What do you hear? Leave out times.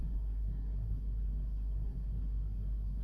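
Flush side cutters snipping the lead of a burnt resistor on a washing-machine circuit board.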